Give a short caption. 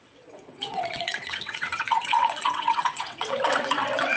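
A run of quick small clicks.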